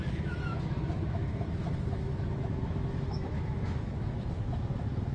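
A small engine running steadily with a low, fast, even pulse.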